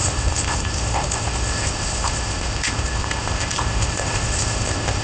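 Dog foraging in a gooseberry bush, rustling the leaves and eating the berries: faint, scattered small crackles and clicks, with one sharper click about two and a half seconds in.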